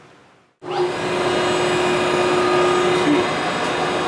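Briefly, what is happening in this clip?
Toolmex engine lathe running in low gear.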